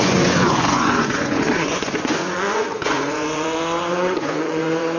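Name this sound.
rally car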